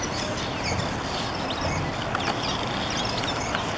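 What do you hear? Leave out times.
A colony of cliff swallows calling at their mud nests: many short, high chirps scattered throughout, over a steady background rumble.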